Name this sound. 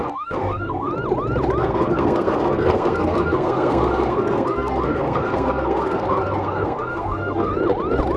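siren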